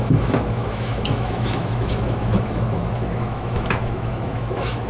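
Scattered light clicks and knocks from hands handling a marine toilet's hoses and fittings, the sharpest about a third of a second in, over a steady low hum.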